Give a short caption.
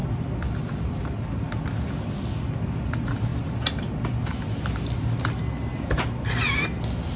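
A steam iron is slid and pressed over a cotton quilt block on a wool pressing mat: soft fabric rustling and a few light clicks, over a steady low hum.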